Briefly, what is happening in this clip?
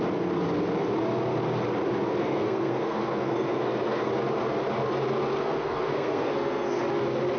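A pack of dirt-track sport modified race cars running laps at racing speed, their engines overlapping into one loud, continuous sound. The pitch rises and falls slightly as the cars work through the turns.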